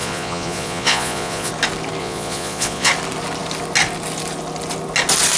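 Rice noodles sizzling and frying in a nonstick wok as they are tossed and stirred with a wooden spatula and plastic tongs, with about four light clicks of the utensils against the pan. The sizzle grows louder about five seconds in.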